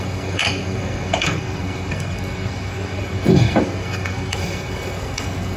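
Scattered sharp metallic clicks and knocks from a four-jaw lathe chuck being adjusted by hand as the part is dialed in with a dial indicator, over a steady low hum. The sharpest click comes about half a second in, and a duller knock about three and a half seconds in.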